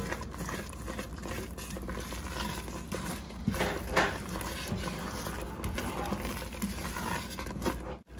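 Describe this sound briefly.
Wooden spoon stirring a thick, simmering berbere-and-onion sauce in an enamelled cast-iron pot: soft, irregular scrapes and clicks against the pot. The sauce is stirred to keep it from sticking and burning on the bottom.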